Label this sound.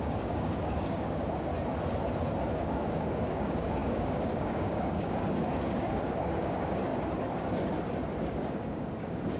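diesel locomotive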